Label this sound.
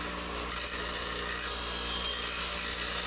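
bench grinder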